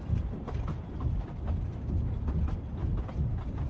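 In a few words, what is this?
steam locomotive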